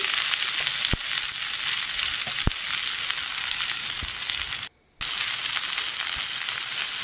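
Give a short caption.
Hot oil in a pan crackling and popping.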